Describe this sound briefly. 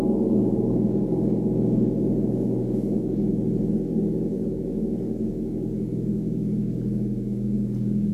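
Large gong played with a padded mallet, ringing in a dense, many-toned wash. Its high shimmer slowly dies away while the deep hum carries on.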